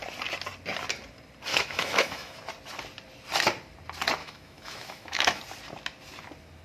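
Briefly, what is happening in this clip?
Brown paper bag crinkling and rustling in irregular bursts as kittens paw at it and move about in and around it.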